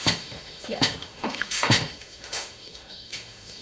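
Spoons and plates clinking and knocking on a metal tabletop during a meal. There are several sharp knocks in the first two seconds, then fewer, fainter ones.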